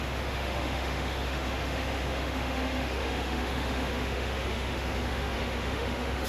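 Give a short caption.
Heavy log trucks' diesel engines running as they pull through.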